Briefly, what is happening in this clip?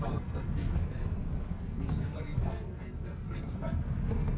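Cabin noise of a moving van: steady engine and road rumble.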